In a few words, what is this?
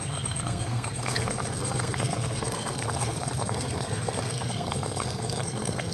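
simmering gravy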